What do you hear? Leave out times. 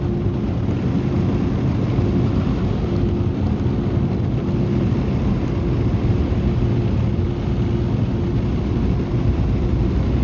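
Steady low rumble of a car idling, heard from inside the cabin, with a faint steady hum that keeps cutting in and out.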